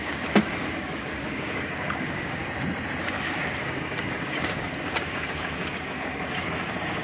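Steady rushing noise of a small open boat under way at sea, engine, water and wind together, with a single sharp knock about half a second in.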